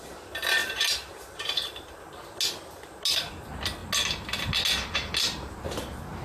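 Steel bolts clinking against the metal frame of an IKEA LERBERG shelf unit as a bolt is fitted into it by hand: about ten short, sharp metallic clinks, scattered and uneven.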